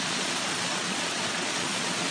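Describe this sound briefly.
Waterfall pouring over rock, a steady rushing hiss of falling water.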